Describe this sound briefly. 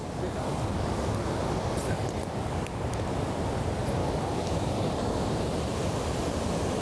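Rushing whitewater creek.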